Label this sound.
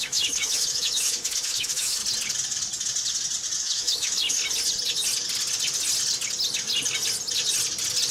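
sparrow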